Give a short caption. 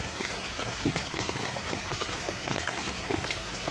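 Steady rain falling, a dense even patter with many separate drops ticking close by.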